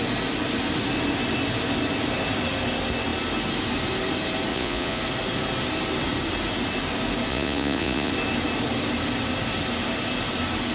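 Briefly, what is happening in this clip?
Rotary carpet-cleaning extractor running while working the carpet: vacuum suction through the hose with a steady rushing noise and a high-pitched whine.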